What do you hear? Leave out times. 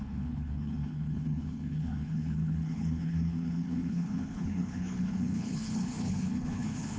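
CrossCountry Voyager diesel-electric multiple unit pulling away, its underfloor diesel engines running with a low drone that climbs gently in pitch as the train gathers speed.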